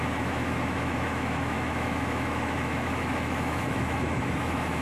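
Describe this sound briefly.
SANY STC300TH truck crane's diesel engine running steadily.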